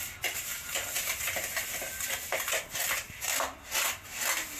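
Spoon scraping and rubbing round a plastic mixing bowl as margarine and sugar are creamed together by hand. Repeated strokes, sharper and louder in the second half at about two a second.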